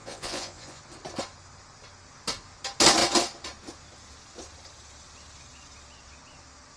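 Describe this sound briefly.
Scattered sharp clattering knocks, some in quick runs of several.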